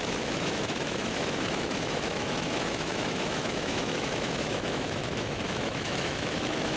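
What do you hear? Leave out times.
Wind rushing over the microphone of a moving motorcycle, with the engine running underneath.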